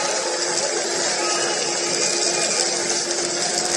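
Steady stadium ambience from the broadcast's pitch-side microphones: an even background hiss with a faint steady hum underneath.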